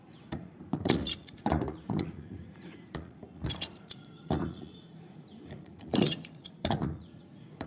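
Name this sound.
pipe wrench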